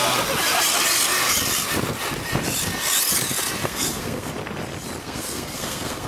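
Traxxas Ken Block Ford Fiesta RC car's brushless electric motor whining and rising and falling in pitch as the car speeds up and slows, with its tyres running on tarmac.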